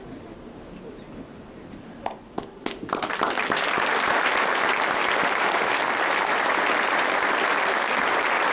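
An audience applauding. A few separate claps about one and a half seconds in quickly build into steady applause from a large crowd, which continues to the end.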